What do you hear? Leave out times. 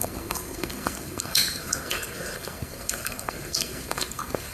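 People chewing and biting on strips of roasted beef, close to the microphone: irregular short, crisp mouth clicks and bites.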